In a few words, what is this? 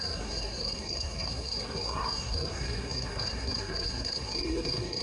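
cricket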